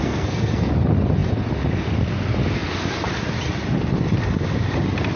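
Steady rumble of a motorcycle in motion: wind buffeting the microphone over the engine and road noise of the moving bike.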